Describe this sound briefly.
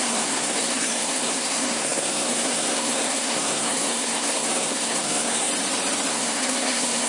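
Engine of a sawmill rig running steadily, driving a large 60-inch circular saw blade.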